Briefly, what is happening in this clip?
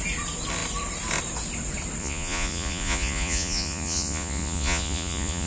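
Outdoor ambience: scattered short bird chirps over a steady background hiss.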